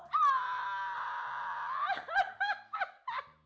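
A woman's long, high-pitched scream held for about two seconds, then breaking into laughter.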